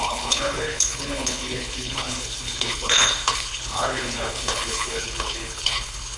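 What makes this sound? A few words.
frying pan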